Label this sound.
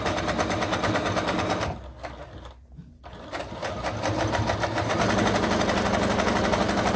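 sewing machine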